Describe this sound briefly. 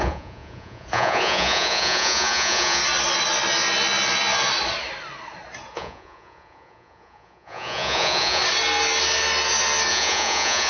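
Compact electric miter saw cutting a wooden board at a 45-degree angle.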